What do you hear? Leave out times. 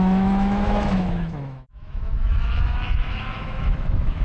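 Rally car engine at full throttle on a gravel stage, its pitch climbing in steps through the gear changes.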